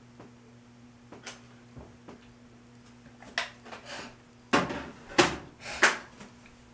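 A few light clicks, then three louder knocks or bumps about half a second apart in the second half, over a steady low hum.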